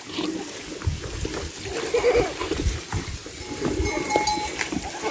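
Herd of goats on the move: faint bleating about two seconds in, scattered hoof steps on stony ground, and a small bell ringing lightly in the second half.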